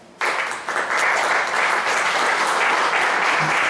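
Audience applauding: many hands clapping together, starting about half a second in and holding steady.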